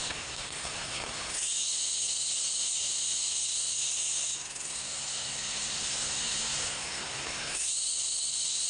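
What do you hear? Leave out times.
Cicadas shrilling in a forest, in cycles.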